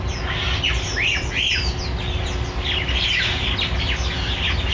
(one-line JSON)
{"title": "湖埔路, Lieyu Township - Birds singing", "date": "2014-11-04 08:18:00", "description": "Birds singing, Traffic Sound, Dogs barking\nZoom H2n MS+XY", "latitude": "24.45", "longitude": "118.25", "altitude": "30", "timezone": "Asia/Shanghai"}